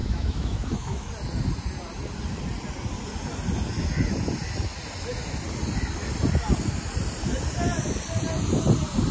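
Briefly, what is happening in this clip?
Outdoor street ambience.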